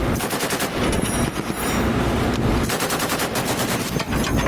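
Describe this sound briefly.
Belt-fed M240 machine gun firing several short bursts of automatic fire, the shots coming rapidly and evenly within each burst.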